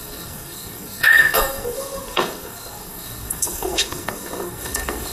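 Wooden spatula tapping and scraping against a metal kadai while stirring mustard seeds in hot oil that have not yet started to splutter. A handful of separate clicks; the first and loudest, about half a second in, has a short metallic ring.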